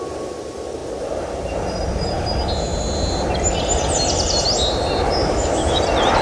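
Outdoor ambience: a steady low rush of background noise with several small birds chirping, the high, short calls starting about two seconds in.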